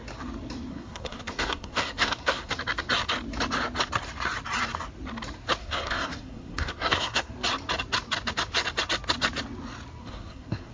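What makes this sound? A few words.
highlighter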